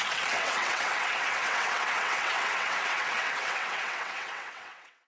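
Audience applauding, a dense patter of many hands clapping that fades over the last second or so and then stops abruptly.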